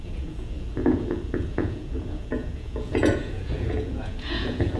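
A handful of light knocks and clinks, starting about a second in and ending around three seconds in, some with a brief ring, over a steady low room hum.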